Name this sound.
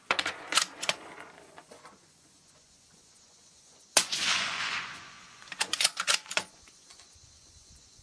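rifle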